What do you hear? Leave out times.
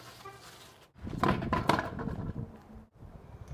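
Freestyle stunt scooter rolling on concrete and hitting a wooden box ledge: about half a dozen sharp bangs as the wheels and deck strike the box and land, with rolling and scraping noise between them.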